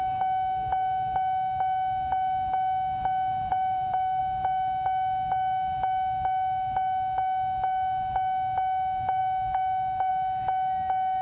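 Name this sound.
crossing bell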